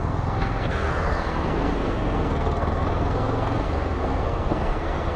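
Motorcycle engine running steadily as the bike rides along, mixed with wind and road noise.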